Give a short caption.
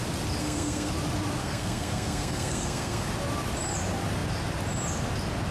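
Outdoor garden ambience.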